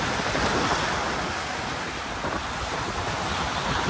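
Surf breaking and washing over jetty rocks, a steady rush that swells slightly near the start and the end, with wind buffeting the microphone.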